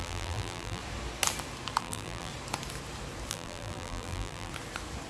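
Protective wrap being peeled off the back of a new smartphone: scattered small crinkles and clicks over a low handling rumble.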